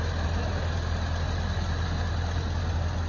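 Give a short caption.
1909 Ford Model T's four-cylinder engine running steadily while the car drives along a paved road, a constant low drone mixed with road noise.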